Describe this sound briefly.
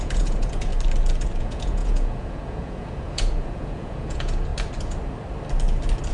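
Typing on a computer keyboard.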